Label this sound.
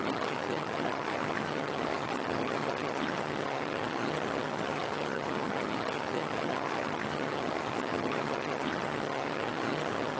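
stream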